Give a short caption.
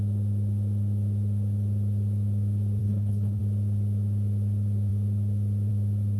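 C-130 Hercules's Allison T56 turboprop engines and four-bladed propellers in cruise, heard inside the cabin: a loud, steady drone with a strong, deep hum that holds level throughout.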